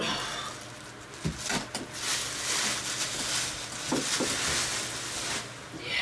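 Plastic wrapping rustling and crinkling as it is pulled off a hard guitar case, with a few sharp knocks of the case, about a second in and again about four seconds in.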